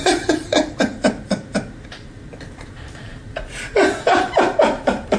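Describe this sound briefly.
A man laughing hard into a headset microphone, wheezing and nearly silent between two bouts of quick ha-ha pulses.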